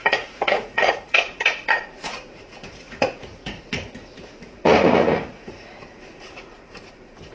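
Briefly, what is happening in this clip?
Kitchenware knocks and clatter as grated onion is knocked out of a ceramic bowl into a pot of raw chicken and worked in with a wooden spoon.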